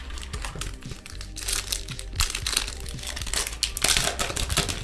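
Foil wrapper of a Topps Chrome trading-card pack crinkling and tearing as it is pulled open by hand, loudest from about one and a half seconds in.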